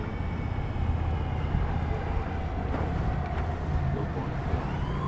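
Motors and propellers of a large radio-controlled Hughes H-4 'Spruce Goose' flying-boat model running as it skims low over the water and lands. Their tone sags slightly through the touchdown, then rises again about four and a half seconds in as the throttle comes back up, over a thin steady high whine.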